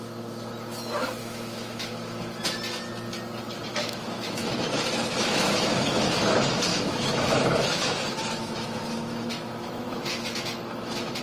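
Interior of a moving Solaris Urbino 18 III Hybrid articulated bus: a steady drivetrain hum with scattered clicks and rattles, swelling louder for a few seconds around the middle.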